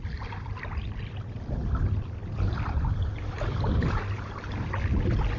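Low wind rumble on the microphone, with scattered small knocks and rustles and one louder knock near the end.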